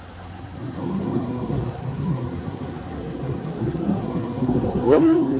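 Thunder rumbling and rolling, starting about a second in. About five seconds in a brief rising tone sounds over it, and a sharp click comes near the end.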